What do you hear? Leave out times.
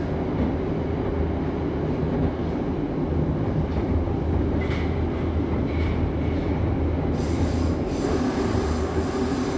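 Interior of an 81-717.5A metro car running at speed through a tunnel: steady wheel and running noise.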